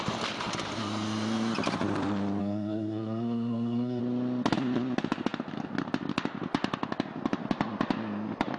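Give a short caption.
Rally car engine revving hard, its pitch climbing and falling as the car accelerates and drifts, over a loud hiss of tyres on snow, with scattered sharp ticks. The sound breaks off abruptly a few times, as between separate runs.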